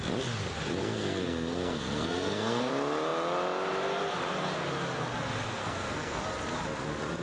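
Several police motorcycle engines pulling away together. The pitch dips twice, climbs as they accelerate to a peak about three and a half seconds in, then eases off as they draw away.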